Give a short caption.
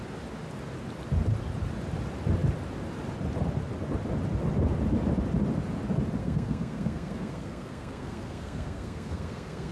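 Steady rain falling, with low rumbles of thunder.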